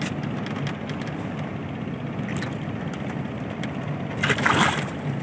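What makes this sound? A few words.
fish splash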